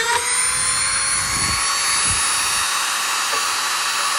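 Small electric drill running while it bores a hole through a wooden board, heard faintly as a steady whine. Its pitch sags briefly at the start as the bit bites into the wood.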